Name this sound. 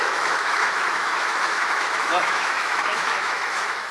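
applause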